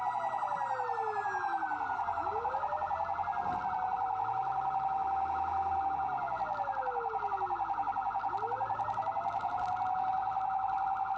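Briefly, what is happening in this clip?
Emergency sirens of a fire truck on a call sounding together.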